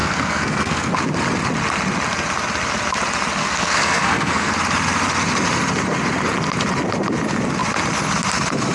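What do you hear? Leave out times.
Kawasaki KLE 250 motorcycle being ridden, its engine running under heavy wind noise on the microphone.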